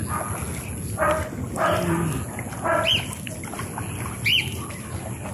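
Short animal calls, about four of them spaced over several seconds, some with a quick rise-and-fall in pitch, over a steady low rumble.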